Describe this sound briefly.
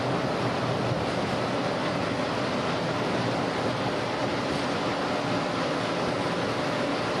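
Sleeper express train pulling into a station platform: an electric locomotive and its Series 24 type 25 blue-train sleeping cars rolling slowly past, a steady noise of wheels and running gear.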